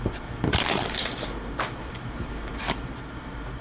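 Trading cards rustling and sliding against each other as a stack of Fleer Ultra hockey cards is sorted by hand. There is one louder burst about half a second in, then two fainter ones.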